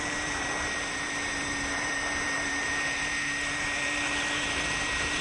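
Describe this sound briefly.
Electric motor and propeller of a Multiplex FunCub RC model plane, heard from an onboard camera.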